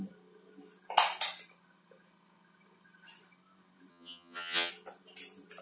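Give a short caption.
Pages of a large glossy book being turned and pressed flat by hand.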